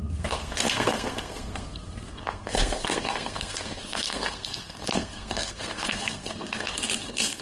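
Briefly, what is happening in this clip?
Plastic packaging of rolled oats crinkling and rustling, with scattered clicks and taps.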